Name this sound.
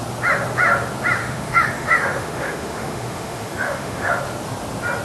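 corvid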